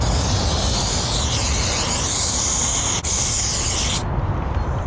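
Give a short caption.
Aerosol spray paint can: a few short spurts.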